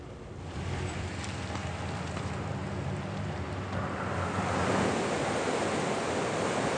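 Steady rushing of sea water and wind, swelling and growing fuller about halfway through, with a low hum underneath in the first half.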